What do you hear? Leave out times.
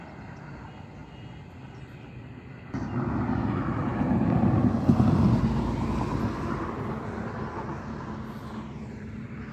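Vehicles passing at speed on a highway.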